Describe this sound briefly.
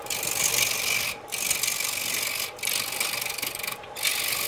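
Turning tool cutting into a redwood blank spinning on a wood lathe.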